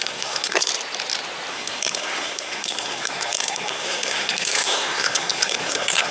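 Scattered light clicks and taps as plywood hold-down clamps and M6 cap head bolts with washers are set on the CNC machine's bed and tightened with a hex key.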